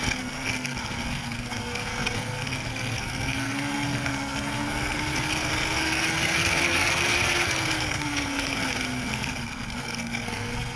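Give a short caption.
Legends car's Yamaha motorcycle-derived four-cylinder engine heard from inside the car at racing speed.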